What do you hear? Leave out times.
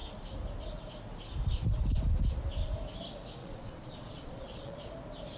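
Many small birds chirping, a dense stream of short high calls.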